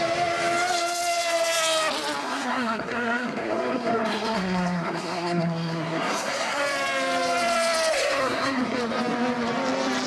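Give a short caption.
Súper TC2000 racing touring cars lapping a circuit, their engines revving up and dropping back through gear changes as they brake and accelerate through the corners. Several cars pass in turn.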